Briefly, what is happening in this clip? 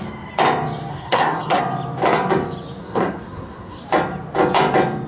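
Ostrich beaks pecking at the rusty metal rails of a pen.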